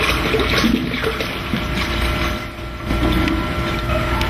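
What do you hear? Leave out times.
Water pouring from an open plastic gallon jug into a plastic measuring pitcher.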